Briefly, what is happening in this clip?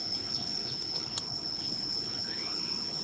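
A steady, high-pitched insect drone.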